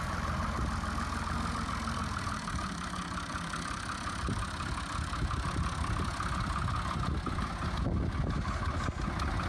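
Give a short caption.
Diesel engine of an orange Ghazi farm tractor running steadily under load as it drags a rear leveling blade through loose sand.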